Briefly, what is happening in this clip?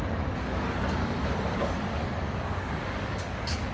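Heavy diesel engines running, from construction machinery and road vehicles, with scattered sharp knocks.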